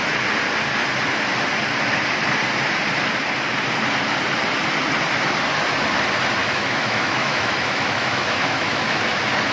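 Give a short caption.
Steady rush of water driving a small locally made crossflow hydro turbine.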